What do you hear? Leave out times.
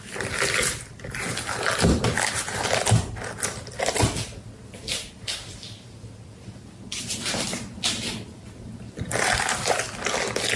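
Hands squeezing, folding and stretching glossy slime mixed with glitter and sequins in a glass dish: irregular sticky crackles and pops.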